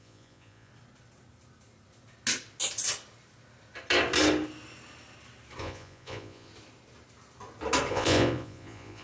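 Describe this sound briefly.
Handling sounds: a scatter of sharp clicks and clunks from tools and the sheet-metal housing of a bathroom exhaust fan being moved.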